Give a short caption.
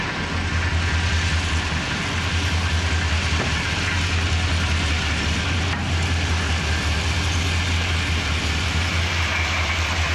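Ballast hopper wagons rolling slowly past while unloading: a steady loud rush of crushed-rock ballast pouring from the hopper doors onto the track, over a low rumble from the wagons.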